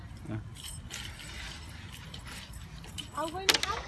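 Plastic water bottle crinkling and clicking as it is handled, with a child's brief rising voice near the end.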